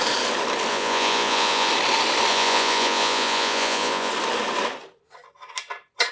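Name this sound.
bandsaw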